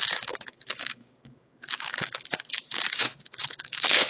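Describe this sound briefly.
Foil wrappers of Bowman Chrome baseball card packs being torn open and crinkled by hand.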